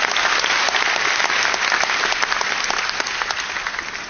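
Convention audience applauding, many hands clapping at once; the clapping dies away near the end.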